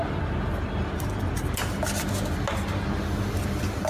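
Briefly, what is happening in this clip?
Sharp clinks and taps of cups and utensils being handled on a metal coffee-bar counter, about half a dozen.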